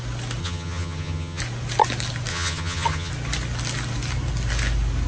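A clear plastic shower cap crinkling and rustling faintly as it is adjusted over the hair, over a steady low hum. A single sharp, short click stands out a little over one and a half seconds in, with a weaker one about a second later.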